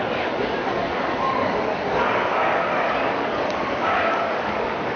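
A small dog barking several times as it runs, with the strongest barks about two and a half and about four and a half seconds in, over a steady background of voices in a large hall.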